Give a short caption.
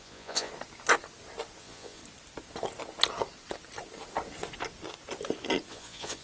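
Close-miked eating of crunchy breaded fried chicken wings: biting and chewing, with many sharp crunches of the fried coating scattered throughout.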